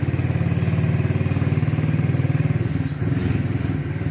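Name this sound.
motorcycle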